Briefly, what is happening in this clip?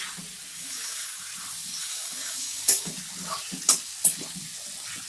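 Jackfruit and potato pieces sizzling in oil and spice paste in a metal kadai while being stirred with a spatula: a steady sizzle with scraping and several sharp clicks of the spatula against the pan. This is the sautéing (kosha) stage of the curry.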